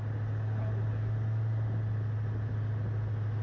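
Lifted Ford F450's Powerstroke V8 diesel running at a steady low drone as the truck crawls up a steep snowy hill without extra throttle, heard from outside beside the wheels.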